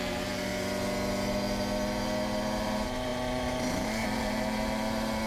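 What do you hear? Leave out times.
Generic Trigger SM 50's 50cc two-stroke engine with an aftermarket Turbokit exhaust, loud and revving hard under acceleration. Its pitch climbs through each gear and drops sharply at the upshifts several times, over a low rush of wind noise.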